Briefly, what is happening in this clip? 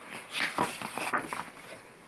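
Paper pages of a large picture book being handled and turned over: rustling and crinkling in two bouts, with a few sharp crackles.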